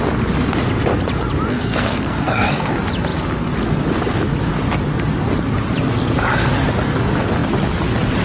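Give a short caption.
Eurasian coots, adults and chicks, giving short calls now and then over a steady low rumble, with a few sharp clicks.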